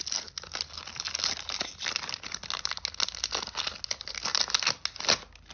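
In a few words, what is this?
foil wrapper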